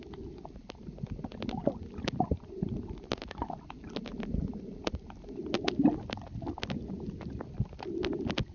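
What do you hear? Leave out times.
Underwater reef ambience: a low, muffled rumbling and gurgling of water, dotted with many sharp clicks and crackles.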